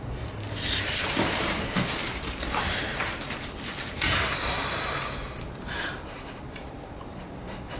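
Soft rustling and handling noise, with one sharp click a little over three and a half seconds in that rings briefly, then a few faint ticks near the end.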